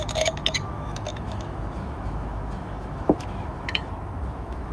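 Light clicks and taps of containers and dishes being handled while seasoning is added, with one sharper clink about three seconds in.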